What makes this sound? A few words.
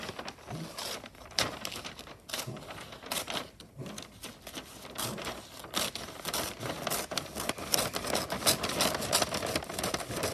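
wrapping paper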